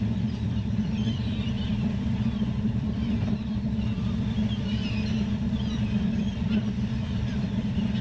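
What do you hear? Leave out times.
A crowd of seagulls calling continuously over a steady, loud low motor drone.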